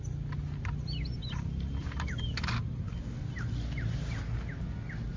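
Birds chirping in short, quick falling notes, with a run of about six evenly spaced chirps in the second half, over a low steady rumble and a single click.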